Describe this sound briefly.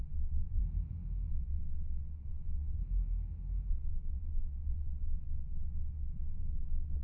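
Wind buffeting the microphone.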